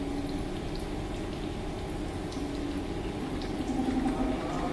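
UV-visible spectrophotometer running a wavelength scan: a low hum that comes and goes in stretches of about half a second to a second, with scattered faint ticks.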